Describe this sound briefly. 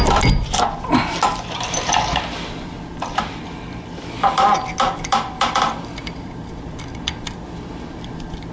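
Small metal clinks and taps as a washer and spindle nut go onto a front wheel spindle and a wrench is worked on the nut to seat the hub and brake rotor.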